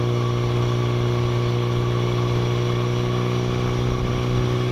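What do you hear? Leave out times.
Portable fire pump's small petrol engine running flat out.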